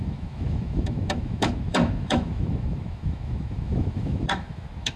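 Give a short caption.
Blows struck on a heavy timber log, knocking it over into position.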